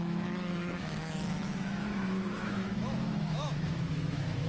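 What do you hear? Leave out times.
Engines of small stock hatchback autograss racing cars running hard and steady as they lap a dirt track, several engine notes overlapping in a loud, continuous drone.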